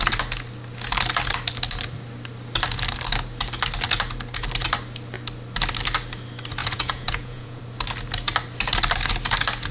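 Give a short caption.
Typing on a slim, low-profile computer keyboard.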